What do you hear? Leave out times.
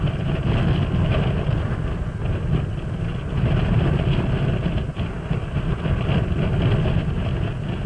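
Kymco Downtown 300i scooter's single-cylinder engine running under way, mixed with wind rushing over the microphone.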